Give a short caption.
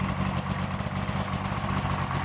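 2005 Polaris XC SP 600 snowmobile's Liberty 600 two-stroke twin idling steadily.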